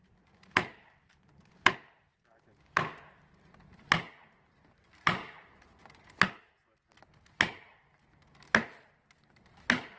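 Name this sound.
hammer on wedge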